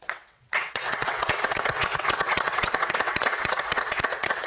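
A roomful of people applauding: a few single claps, then dense, steady clapping from about a second in.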